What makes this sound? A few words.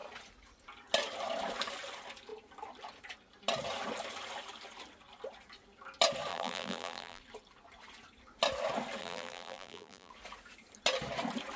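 pouring liquid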